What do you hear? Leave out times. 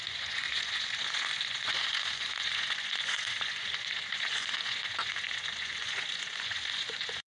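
Sliced potato and sausage sizzling steadily in a frying pan over a portable butane canister stove.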